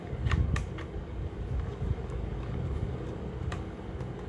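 Sharp plastic clicks as a toy race car's plastic wheel is pushed onto its metal axle and the car is handled: three close together about half a second in and one more later, over a steady background hum.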